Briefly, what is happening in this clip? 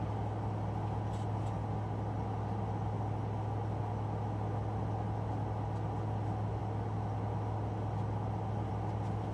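Steady low drone of an idling truck engine, heard from inside the cab, with a strong, even hum and no change in pitch or level.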